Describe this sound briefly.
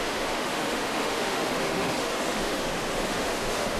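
Small sea waves washing in over a rounded-cobble beach, the noise of the surf rising and falling in slow swells.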